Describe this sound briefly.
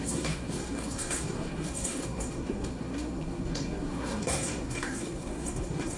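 Close-up eating sounds: chewing and lip smacking on a sloppy joe sandwich, with a fork clicking against a salad bowl and plates.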